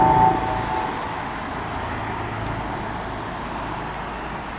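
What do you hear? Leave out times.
A Volvo double-decker bus approaches along a concrete guided busway.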